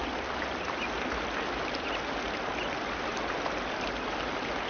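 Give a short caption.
Steady rush of running water in the otter pool.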